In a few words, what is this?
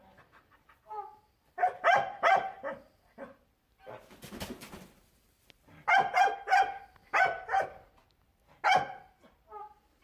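goose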